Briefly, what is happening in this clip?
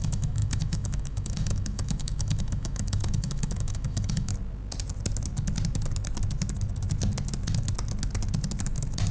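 Fast continuous typing on a Logitech MX Keys low-profile membrane keyboard with chiclet keys.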